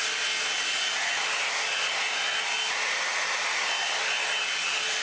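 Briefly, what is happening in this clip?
Drybar Double Shot Oval blow-dryer brush running on a steady setting: a loud rush of air with a constant motor hum and a thin high whine.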